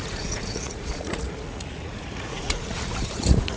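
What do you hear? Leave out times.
Small boat drifting at sea: steady wind and water noise around the hull.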